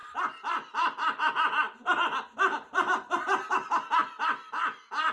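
A man laughing hard, a long unbroken run of short ha-ha bursts, about four a second, each rising and falling in pitch.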